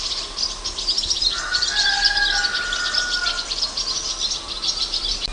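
Small birds chirping rapidly and continuously, with a fainter, lower drawn-out call about one and a half seconds in.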